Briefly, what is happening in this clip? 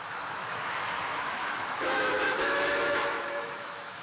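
Rx class steam locomotive Rx224 approaching, its running noise swelling.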